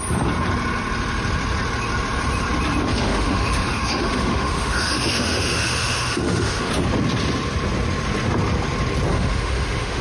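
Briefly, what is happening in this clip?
Autocar ACX split-body garbage truck running.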